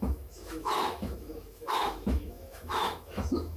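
A man exhaling hard in sharp breaths about once a second while doing push-ups in a set of Navy SEAL burpees, with short low thuds between the breaths.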